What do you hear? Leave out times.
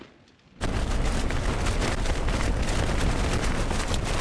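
Strong wind battering a tent: the fabric flaps and cracks rapidly over a heavy rumble of wind buffeting the microphone.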